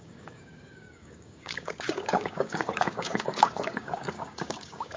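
Hands splashing and sloshing in a plastic tub of muddy water, washing a plastic toy. It starts after a quiet second and a half, as a busy, irregular run of small splashes.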